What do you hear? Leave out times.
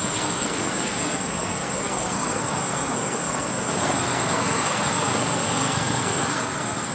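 Steady high-pitched drone of insects in the forest, one unbroken tone.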